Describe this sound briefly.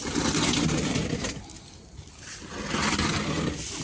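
Black plastic bin bag crinkling and rustling in irregular bursts as dry leaves and twigs are stuffed into it, after a quieter stretch of light scratching as gloved hands gather the debris off the soil.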